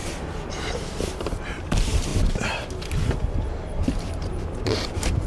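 Handling noise: several separate knocks and bumps over a low rumble, with a brief gliding squeak-like sound near the end.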